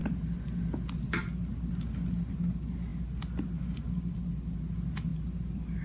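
A few faint, sharp clicks and snips of small metal surgical instruments, about four over several seconds, over a steady low hum.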